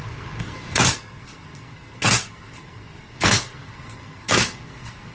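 DeWalt brad nailer firing five times, about a second apart, each a sharp snap as it drives a brad nail through the plywood base into the frame.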